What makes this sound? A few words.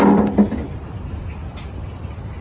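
pouring soil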